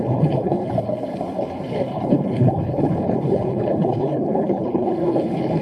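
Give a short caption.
Muffled underwater sound picked up inside a sealed camera housing.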